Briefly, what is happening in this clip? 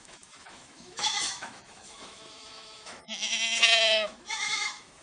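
Saanen dairy goats bleating: four or five separate calls.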